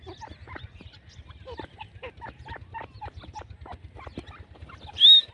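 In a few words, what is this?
francolin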